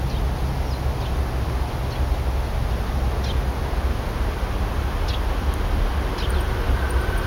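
Small birds giving short, falling chirps now and then over a low steady rumble; near the end a distant E6 series Shinkansen begins to be heard approaching as a faint rising hum.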